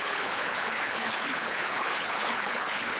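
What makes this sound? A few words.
applause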